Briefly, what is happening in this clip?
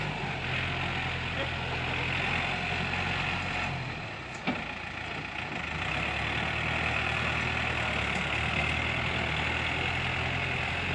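Yanmar EF514 tractor's diesel engine running steadily as it pulls a disc harrow through dirt and pushes soil with its front blade.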